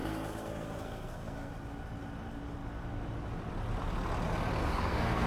Commuters in early morning
Locaux se dirigeant au travail
Marrakech, Morocco, 13 January, 08:18